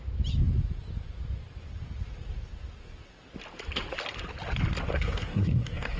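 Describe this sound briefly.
Water sloshing and splashing.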